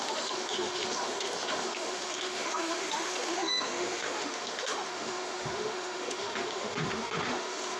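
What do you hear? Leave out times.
Breaded cabbage rolls frying in shallow oil: a steady sizzling hiss with scattered crackles and pops. A few sharp clicks of metal tongs against the pan come as the rolls are turned.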